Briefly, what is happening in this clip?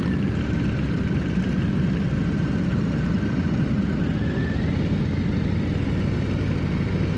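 Motorcycle engine running at steady cruising speed, heard from the rider's own bike, with a constant rush of wind and road noise. A faint high whine rises and falls in pitch several times.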